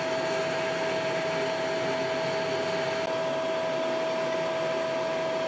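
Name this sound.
grinder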